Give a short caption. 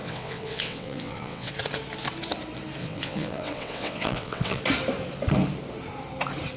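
Sheet paper crinkling and clicking as a paper chatterbox is folded and creased by hand.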